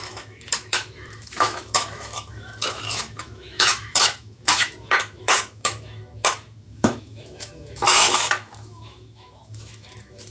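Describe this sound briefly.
A steel spoon clinking and scraping against a stainless steel bowl while scooping fried corn kernels onto a plate. The clinks are irregular.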